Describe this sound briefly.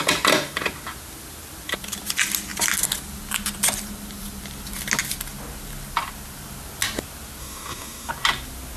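Light metallic clicks and taps from an aluminium valve shield and its base on the chassis being handled and fitted, scattered irregularly.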